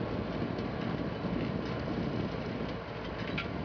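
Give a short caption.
Large farm tractor's diesel engine running steadily under load as it pulls a tile plow through the soil.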